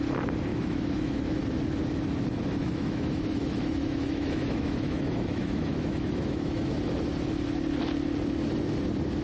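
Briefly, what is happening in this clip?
Yamaha TW200's single-cylinder four-stroke engine running at a steady speed while the bike rides a dirt trail, heard from on board, with a few short clicks.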